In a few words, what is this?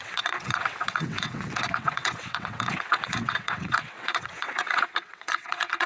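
pruning saw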